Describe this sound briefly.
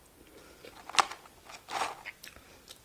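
Close-up eating sounds of a person biting into and chewing a Big Mac: scattered wet mouth clicks and a few louder bites.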